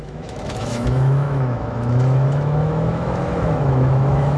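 Jeep Wrangler 4xe plug-in hybrid at full-throttle acceleration from a standstill, its turbocharged four-cylinder gasoline engine working together with the electric motors, heard from inside the cabin. The engine note swells over the first second, then climbs in pitch, dropping back at gear changes about two seconds in and again near four seconds.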